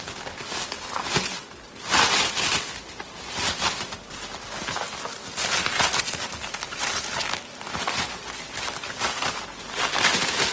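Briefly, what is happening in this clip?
Clear plastic stretch wrap being pulled and peeled off a bubble-wrapped package by hand, layer after layer, crinkling and crackling in irregular bursts.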